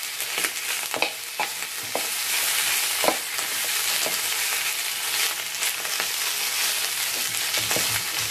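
Pieces of pork trotter sizzling on a hot electric griddle pan, with a steady frying hiss. A metal utensil clicks and scrapes against the pan now and then as the pieces are stirred and turned.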